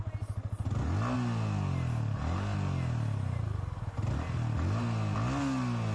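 Yamaha R15 V3's 155 cc single-cylinder engine on its stock exhaust, idling and then revved in about four throttle blips from about half a second in, each rising and falling in pitch.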